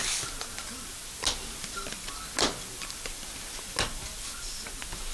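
Trading cards being handled: three sharp clicks spread over a few seconds, with fainter ticks between, as glossy cards are flicked and set down.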